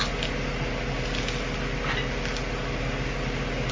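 Steady low hum of room tone, with a few faint, short clicks scattered through it.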